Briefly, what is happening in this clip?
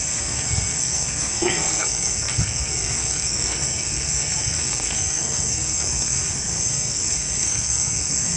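A steady, high-pitched chorus of insects such as crickets buzzing continuously.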